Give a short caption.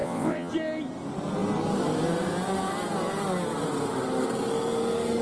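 Several 125cc two-stroke kart engines racing past together, their pitches rising and falling as they accelerate and back off through the corners.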